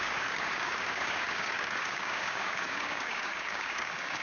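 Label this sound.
audience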